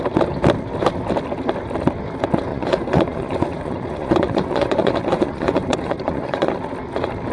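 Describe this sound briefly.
E-bike tyres rolling and crunching over a loose gravel track, with many sharp knocks and rattles from stones and the bike, over a steady hum.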